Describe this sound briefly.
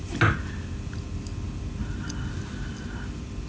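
Milling machine spindle carrying a dial test indicator being turned slowly by hand: a few faint light clicks and knocks.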